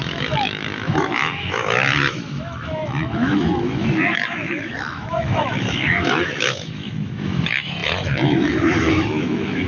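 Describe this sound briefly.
Dirt-bike engines revving on a dirt race track, mixed with spectators' voices and shouts close by.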